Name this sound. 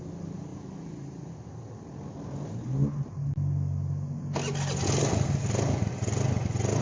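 scooter engine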